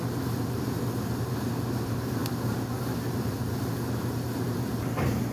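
Steady low mechanical drone of running machinery, with a faint click about two seconds in.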